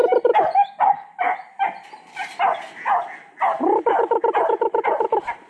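Dog barking excitedly: short yelps and yips, with long drawn-out whining howls at the start and again about three and a half seconds in.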